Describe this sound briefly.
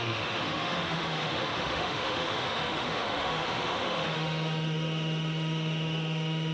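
Tuned Audi RS6 C8's 4.0-litre twin-turbo V8 running hard on a chassis dyno, revs climbing slowly during a dyno pull.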